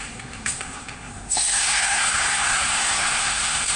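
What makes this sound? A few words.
sizzling pan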